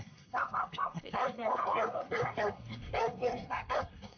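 Several dogs barking, short barks and yelps in quick succession that become almost continuous near the end.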